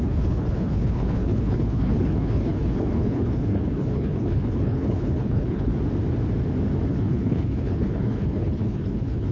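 Boeing 737-700 engine and airflow noise heard inside the cabin: a loud, steady low rumble with a hiss above it that eases slightly near the end.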